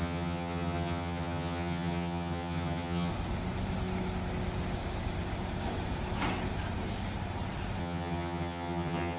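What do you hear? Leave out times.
Steady drone of heavy diesel engines from a truck-mounted crane and an idling semi-tractor unit as a container is hoisted off the trailer.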